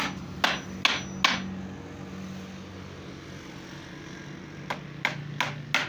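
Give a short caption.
Hammer blows on wood.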